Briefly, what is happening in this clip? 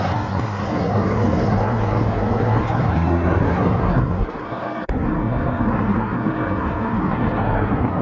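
Continuous road traffic noise, with vehicles passing and a low engine hum under it for long stretches.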